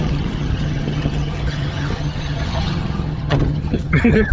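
Someone climbing into a car's driver's seat, with the car door shutting in one sharp thud about three and a half seconds in, over a steady background rumble.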